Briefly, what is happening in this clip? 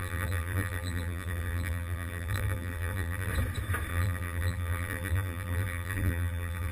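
1988 Jeep Wrangler YJ engine running at low speed as it crawls over a rocky trail, with scattered knocks and rattles from rocks and the body.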